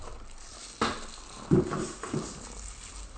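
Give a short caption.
Plastic and paper trading-card packaging crinkling and tearing as it is handled, with a few soft knocks and one short, louder crackle late on.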